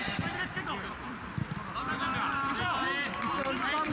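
Footballers calling out to each other across a grass pitch, the shouts rising in the second half, with a few short knocks of play in between.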